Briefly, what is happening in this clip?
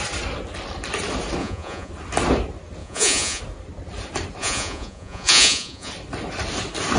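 Sharp snaps of a taekwondo uniform (dobok) cracking with fast strikes and kicks during a poomsae, about six in all.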